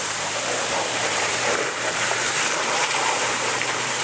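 Off-road 4x4's engine running steadily under load while its tyres churn through deep mud and water.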